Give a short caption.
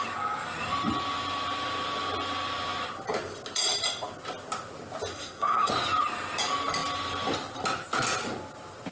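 Tire changer machine at work.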